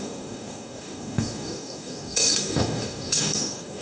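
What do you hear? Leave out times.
Metal hand lemon squeezer clicking and clinking against a glass bowl as lemon juice is pressed into the spice mix.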